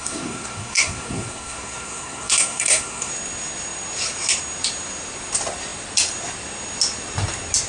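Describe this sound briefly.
Metal scraper blade prying a freshly printed PLA phone case off the 3D printer's taped print bed.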